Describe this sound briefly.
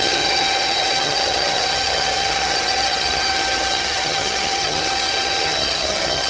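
Home-built roll-forming machine running: an electric motor driving a riding-mower hydrostatic transmission that turns chain-linked forming wheels, making a steady hum and whine with several held tones as a rotor-blade skin is rolled through.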